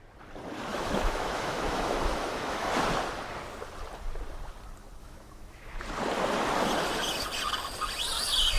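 Small sea waves washing onto the shore in two swells of surf. Near the end, high sliding tones join in.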